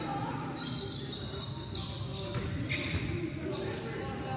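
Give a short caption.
Indoor basketball game on a wooden sports-hall floor: a basketball bouncing, short high sneaker squeaks and players' voices, all echoing in the large hall.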